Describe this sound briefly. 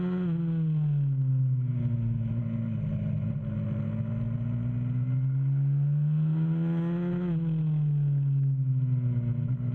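Single-cylinder four-stroke engine of a 125cc supermoto pit bike at full throttle on track, heard from a camera mounted on the bike.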